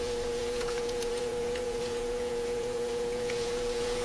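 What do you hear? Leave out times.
A steady hum, one clear tone with fainter ones around it, under a few faint light clicks of small metal parts being fitted by hand into a Holley 4000 carburetor's choke housing.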